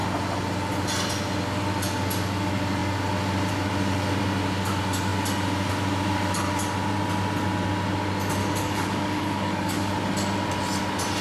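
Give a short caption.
Hydraulic excavators' diesel engines running steadily during building demolition, with scattered clanks and crashes of metal and debris as the bucket tears at the structure.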